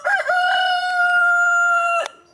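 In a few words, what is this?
rooster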